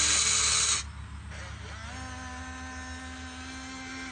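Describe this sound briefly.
Electric motors of a Wltoys 16800 RC excavator whining in many short stop-start runs as the boom, arm and bucket move, each run rising briefly in pitch as it spins up and dropping as it stops.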